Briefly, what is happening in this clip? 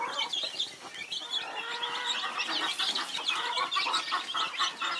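A flock of young chickens (chicks) peeping nonstop in a dense, high-pitched chorus as they crowd around their feed.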